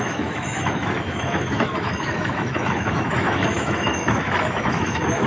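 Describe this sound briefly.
Ox-cart procession passing: oxen's hooves clopping and solid wooden wheels of the carts rolling and rattling, a dense run of small knocks, with people's voices mixed in.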